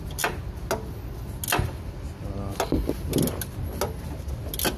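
Ratchet wrench clicking in single sharp clicks at uneven intervals as a 13 mm nut on the alternator is snugged down by hand.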